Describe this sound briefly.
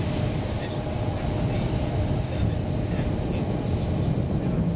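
Steady low mechanical rumble with a faint hum, typical of machinery running on an airfield flight line.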